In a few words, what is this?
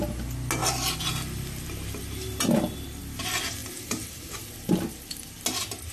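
spatula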